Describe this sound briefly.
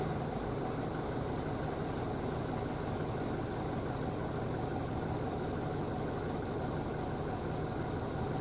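Steady car engine hum with road noise, heard from inside the cabin.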